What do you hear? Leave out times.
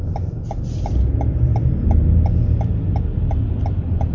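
A car's turn-signal indicator ticking steadily inside the cabin over a low engine idle while the car waits to turn.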